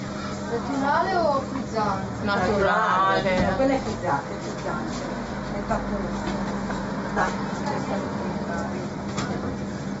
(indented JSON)
{
  "title": "Via Felice Cavallotti, Massa MS, Italia - La bottega",
  "date": "2017-08-10 11:52:00",
  "description": "Una bambina ha bisogno di qualcosa per le punture delle zanzare.",
  "latitude": "44.04",
  "longitude": "10.14",
  "altitude": "64",
  "timezone": "Europe/Rome"
}